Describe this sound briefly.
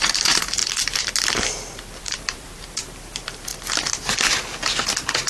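A blind-bag packet being torn open and its wrapping crinkled by hand, in irregular bursts of crackly rustling with short pauses.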